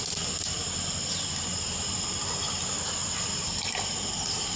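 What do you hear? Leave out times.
Steady high-pitched insect chorus, with a few soft clicks and taps from cooking at a stainless steel pot as okra goes in and is stirred.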